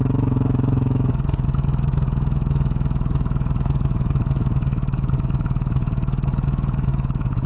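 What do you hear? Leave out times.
2021 Husqvarna 701 Supermoto's single-cylinder engine with a Wings aftermarket exhaust, running while the bike is ridden on a dirt road. The engine note shifts several times as the throttle is opened and closed.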